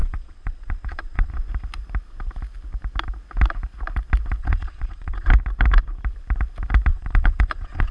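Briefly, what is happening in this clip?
Mountain bike ridden fast over a rough, rooty forest trail, heard through a handlebar-mounted GoPro: continuous irregular clattering and knocking of the bike and camera mount over the bumps, over a low rumble, with a few sharper knocks.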